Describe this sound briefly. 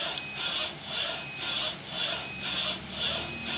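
Rotary cylinder printer for round items running.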